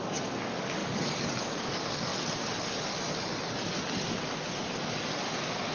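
Steady hiss of fire extinguishers spraying paint, growing stronger and more hissing about a second in.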